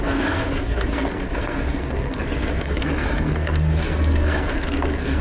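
Raider Z3X Pro 29-inch mountain bike rolling over a cobblestone street: a steady low rumble from the tyres, with many small clicks and rattles from the bike as it crosses the stones.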